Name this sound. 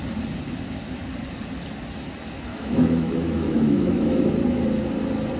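trailer soundtrack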